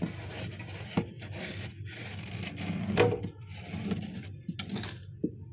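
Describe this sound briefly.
Fingers scraping and raking thick, powdery frost build-up inside a freezer: a long run of irregular crunchy scratching strokes.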